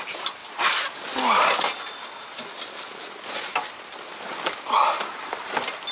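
Dry leaf litter rustling and crunching underfoot as someone shuffles and shifts around a heavy motorcycle, with scattered sharp clicks and two louder crunching swishes, about one and four and a half seconds in.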